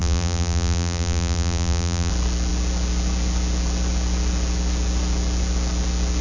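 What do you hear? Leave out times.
Steady electrical mains hum with a stack of low overtones, over a constant hiss and a faint high-pitched whine, unchanging throughout.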